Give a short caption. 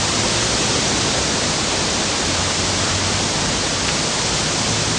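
Steady, even hiss with no distinct sounds in it, such as recording noise or a constant outdoor wash, with a faint low hum underneath.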